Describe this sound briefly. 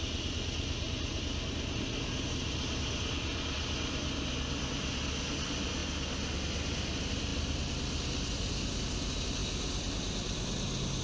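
A steady rumble.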